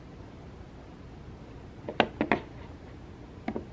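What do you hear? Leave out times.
Clicks of an Onn slim wireless mouse, a few spaced out.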